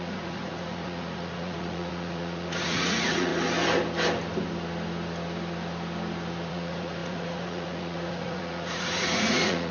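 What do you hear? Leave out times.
Cordless drill driving number six wood screws through thin plywood batten strips into a wing's plywood skin.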